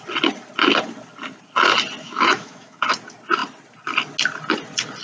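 Close-up crunching and chewing of spicy rolled tortilla chips, Takis-style: a quick, uneven run of crisp crunches, about two a second.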